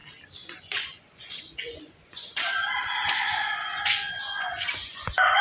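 A rooster crowing in one long drawn-out call about two and a half seconds in, with a louder short call near the end; small birds chirp briefly before it.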